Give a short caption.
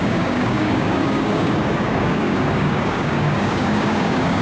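Steady, loud roadside ambience with a constant traffic-like rumble.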